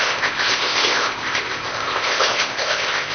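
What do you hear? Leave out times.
Kitchen handling noises: a plastic zip-top bag rustling and crinkling.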